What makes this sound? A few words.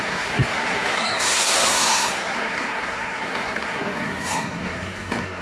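applause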